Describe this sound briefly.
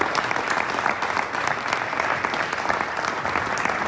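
Audience applauding: many hands clapping densely and without a break.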